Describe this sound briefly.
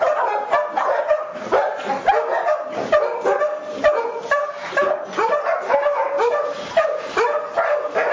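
Several dogs barking and yipping without a break, their calls overlapping.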